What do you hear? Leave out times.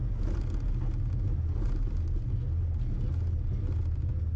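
Freightliner Columbia semi truck's diesel engine running steadily while driving, with occasional knocks and rattles from the cab.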